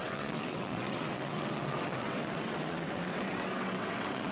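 Engines of several figure-eight stock cars running at racing speed together, a dense, steady engine noise with no let-up.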